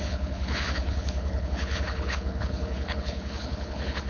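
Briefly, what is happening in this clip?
Cotton fabric being handled and pinned by hand: soft rustles and short light scratches of cloth and pins, scattered through, over a steady low hum.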